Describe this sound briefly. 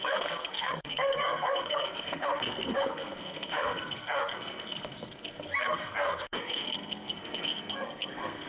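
Belgian Shepherd (Tervueren) dog barking.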